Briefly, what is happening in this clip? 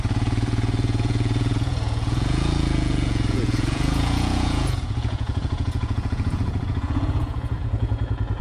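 Royal Enfield Himalayan's single-cylinder engine running as the bike is ridden slowly over rough grass.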